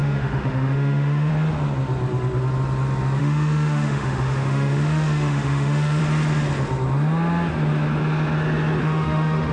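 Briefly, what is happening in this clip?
Snowmobile engine running while the sled is ridden, its pitch rising and falling with the throttle.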